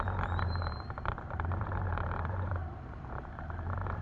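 Motorbike engine running as a steady low hum, muffled through a waterproof action-camera case, under a dense rapid crackle of rain and wind striking the case.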